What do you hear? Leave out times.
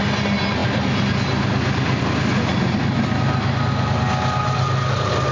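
Freight train of covered grain hopper cars rolling past with steady wheel-on-rail rumble and clickety-clack over the rail joints.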